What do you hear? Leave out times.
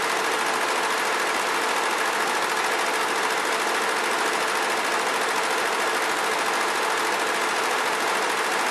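Multi-needle embroidery machine stitching at speed: a fast, steady mechanical rattle over a hum.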